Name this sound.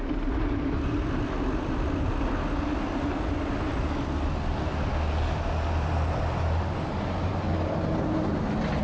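road traffic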